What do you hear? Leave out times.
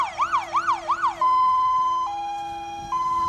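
Several fire engine sirens sounding at once.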